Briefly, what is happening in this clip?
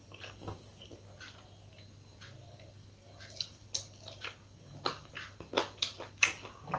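Close-up eating by hand: fingers mixing rice and curry on a metal plate, with wet chewing and lip-smacking mouth sounds.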